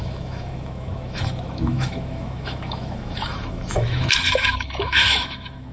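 Light water sloshing and splashing, with a few small scattered clicks and one sharp click about four seconds in.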